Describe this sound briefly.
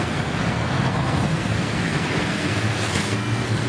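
Several demolition derby cars' engines running and revving together, a loud, steady, continuous din.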